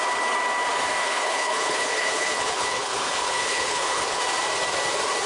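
Tractor running while planting, heard from inside the cab: a steady, even whooshing hiss with a thin, steady high whine over it.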